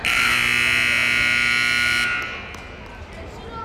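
Indoor arena scoreboard buzzer sounding as the game clock runs out to zero. It is a loud, steady, harsh tone that starts abruptly and cuts off after about two seconds.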